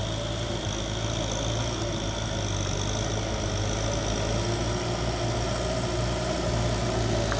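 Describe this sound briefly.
Kubota M6040S tractor's four-cylinder diesel engine running steadily under load while it tills a flooded rice paddy, with a steady mechanical whine over the engine note. It grows gradually louder.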